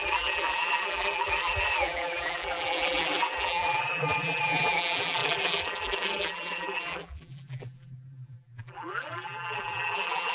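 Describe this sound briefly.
Cordless battery-powered electric chainsaw running with a steady motor whine while cutting through a log.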